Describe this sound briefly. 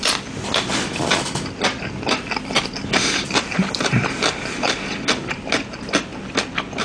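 A person slurping up a mouthful of jjamppong noodles.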